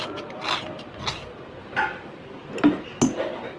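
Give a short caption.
Knife blade scraping along a slate pencil, irregular scratchy strokes.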